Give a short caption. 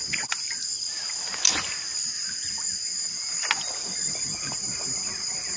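Steady high-pitched insect chorus, a continuous shrill drone of crickets. A few sharp clicks cut through it.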